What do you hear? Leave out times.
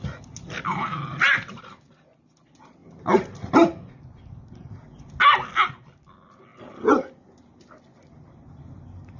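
Cane Corso puppy barking at its mother.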